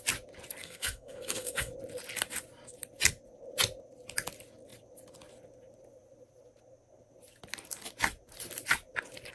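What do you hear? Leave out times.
Glossy slime being squished and stretched by hand, giving irregular runs of sticky clicks and crackling pops.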